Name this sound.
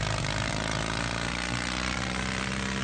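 tractor engine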